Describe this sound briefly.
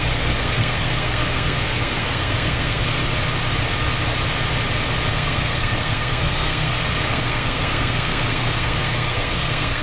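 Steady background hiss with a low hum and a couple of faint, thin whines. It is unchanging room noise picked up by the recording microphone, with no distinct events.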